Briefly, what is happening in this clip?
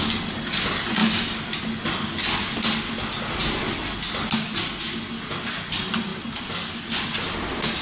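Automatic container filling and capping machine running.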